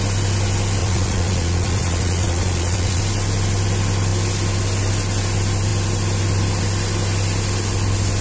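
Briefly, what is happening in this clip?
High-pressure water jet hissing steadily as it blasts mud off a mining haul truck's tyre and underbody, over the constant low hum of an engine running.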